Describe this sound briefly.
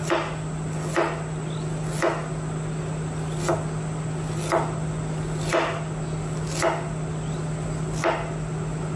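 Kitchen knife slicing ginger on a plastic cutting board.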